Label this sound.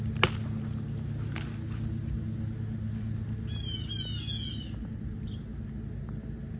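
bird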